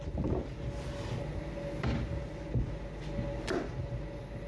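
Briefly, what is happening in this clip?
Kitchen knife cutting yellow carrots on a wooden cutting board.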